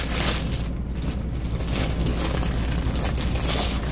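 Clear plastic packaging crinkling and rustling as it is handled, an irregular crackle that comes and goes.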